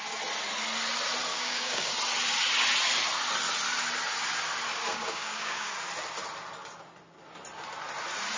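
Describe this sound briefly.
Heljan Class 86 model electric locomotive under DCC control running flat out at its decoder's default top speed, far faster than the intended scale 100 mph.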